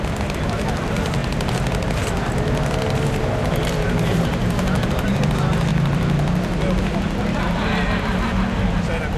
plasa catalunya entrada corte ingles
Plaça Catalunya Entrada Corte Ingles
Ingles, Corte, Entrada, Catalunya, Plasa